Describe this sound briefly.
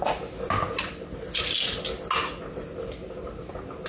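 A few light clicks and knocks as a baking powder can is picked up and its lid pried open, with a measuring spoon handled beside a steel mixing bowl.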